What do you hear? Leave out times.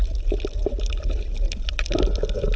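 Underwater ambience: a steady deep rumble with gurgling and scattered bubbling pops and clicks.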